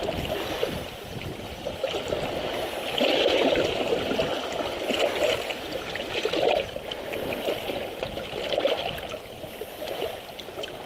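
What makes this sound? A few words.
sea waves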